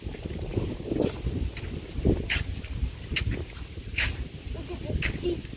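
Footsteps on a wooden footbridge's boards: a handful of separate sharp steps, roughly one a second.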